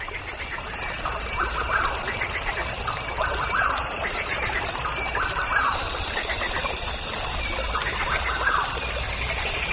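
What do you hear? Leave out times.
Rainforest ambience.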